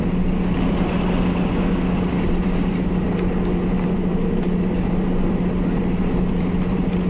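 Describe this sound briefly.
Steady low background hum with a faint hiss.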